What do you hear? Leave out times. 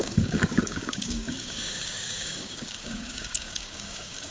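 Scuba breathing heard underwater.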